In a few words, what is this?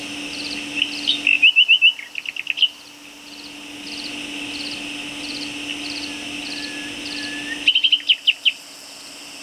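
bird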